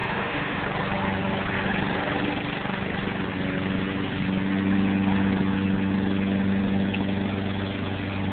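A steady engine-like hum with a low, even pitch, a little louder around the middle, over outdoor background noise.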